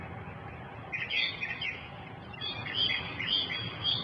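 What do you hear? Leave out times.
Small birds chirping and singing in short phrases again and again, over a steady low hum.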